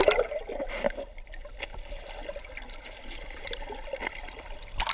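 Canyon stream water trickling and sloshing, with scattered small knocks and one sharp knock near the end.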